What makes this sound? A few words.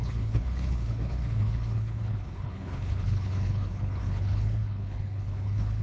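car engine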